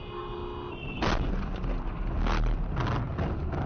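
Car collision heard from inside the car through a dashcam microphone. A steady pitched tone sounds for about a second, then a loud bang of impact, a second heavy bang about a second later and a few smaller knocks.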